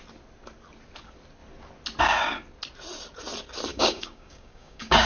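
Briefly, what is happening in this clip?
Close-miked mouth sounds of a person eating fruit.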